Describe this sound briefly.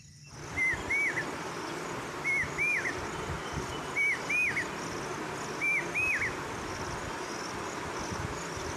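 Insects chirring steadily at a high pitch.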